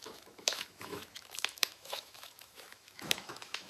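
Butter slime being squeezed and kneaded in the hands, giving off irregular small clicks and pops.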